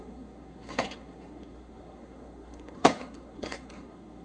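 A VHS tape being handled and turned over in the hands: three short, sharp clicks, the second, about two and a half seconds in, the loudest.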